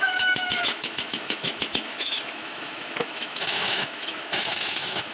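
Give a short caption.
Stick (arc) welder making short tack welds.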